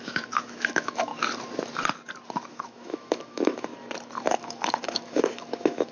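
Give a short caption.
Close-miked biting and chewing of brittle baked clay (kulhad and broken clay pot pieces).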